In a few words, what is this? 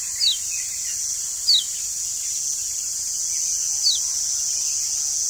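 white-eye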